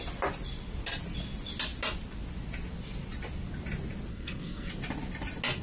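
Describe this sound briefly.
Scattered light clicks and taps, about eight in all, as a disassembled LED lamp's plastic housing and driver circuit board are handled.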